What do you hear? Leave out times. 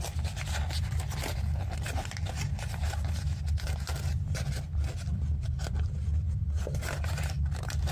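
Origami paper being folded and creased by hand: a run of small, uneven crackles and rustles as the many-layered paper is pinched and pressed between the fingers.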